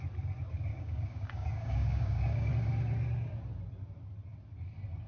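A motor vehicle's engine rumbling close by. It swells louder about two seconds in and eases off again about a second and a half later.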